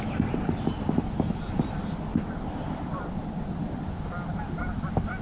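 Geese honking faintly, a run of repeated calls that grows clearer near the end. A few light knocks, the loudest about two and a half seconds in, from the kayak paddle against the boat.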